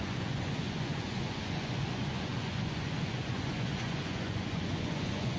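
Steady rushing noise of motorbikes and a car driving through floodwater, the water splashing and sloshing around their wheels.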